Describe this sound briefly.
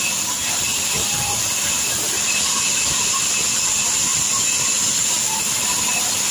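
Band sawmill blade cutting lengthwise through a log to make boards: a steady high-pitched whine over a constant hiss of sawing.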